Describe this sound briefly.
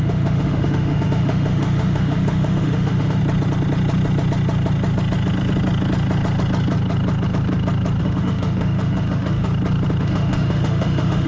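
Classic Vespa Sprint's two-stroke single-cylinder engine idling steadily at a standstill. The engine draws false air through a leaking seal and sucks gearbox oil, two defects that roughly balance each other, so it still runs.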